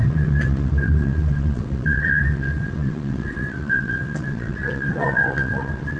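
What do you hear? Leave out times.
Night-time countryside chorus: many short, high, whistle-like chirps repeating irregularly and overlapping, over a low steady rumble.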